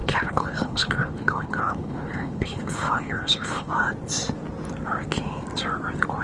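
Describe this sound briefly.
A person whispering quietly, with small sharp clicks between the phrases.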